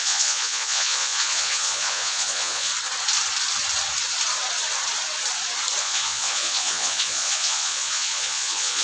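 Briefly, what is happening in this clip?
Heavy rain pouring steadily onto a wet paved courtyard, a constant dense hiss of drops.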